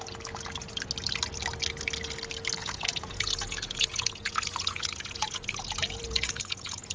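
Water falling from a vertical PVC pipe outlet into a small garden pond, a busy, irregular trickle and splash of drops on the surface. A faint steady hum runs underneath.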